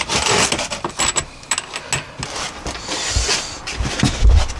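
Handling of a foam-insulated copper refrigerant line set as it is uncoiled: scattered clicks and rustling, with one dull thump about three-quarters of the way in.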